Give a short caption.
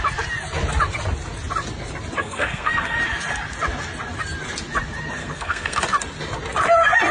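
Gamefowl clucking.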